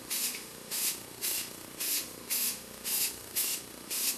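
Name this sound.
spray can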